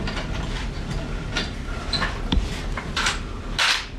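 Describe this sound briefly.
Clicks and knocks of hands working a metal cable clamp in a ceiling electrical box.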